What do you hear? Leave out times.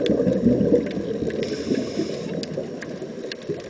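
Scuba diver breathing through a regulator, recorded underwater: a short hiss on each breath in.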